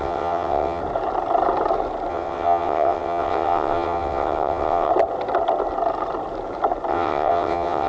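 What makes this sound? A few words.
water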